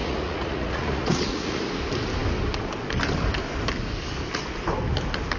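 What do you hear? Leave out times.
Ice hockey skates scraping and carving on the ice, with many sharp clacks of a hockey stick on the puck and ice, heard close up from a helmet-mounted camera.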